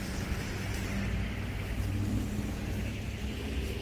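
Steady low rumble of road traffic, with a constant engine hum underneath.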